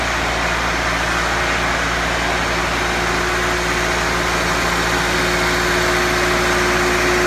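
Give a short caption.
Running machinery: a steady, unchanging drone with a constant hum.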